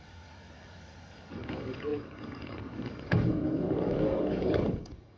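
A car on a wet driveway: a faint steady rush at first, then louder, busier sound from about a second in, with voices. A single sharp knock about three seconds in, the loudest sound here, fits a car door shutting.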